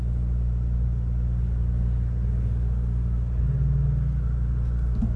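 A steady low hum, unchanging apart from a brief swell about two-thirds through.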